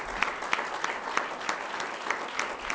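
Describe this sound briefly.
A large audience applauding steadily, many hands clapping at once with individual sharp claps standing out.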